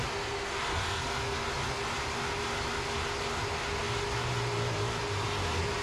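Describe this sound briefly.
Nissan Patrol 4x4 engine working hard under load on a snowy climb.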